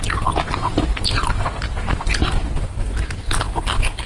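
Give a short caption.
Close-miked chewing and crunching of crispy fried catfish and rice eaten by hand, a steady run of irregular crunches and mouth clicks.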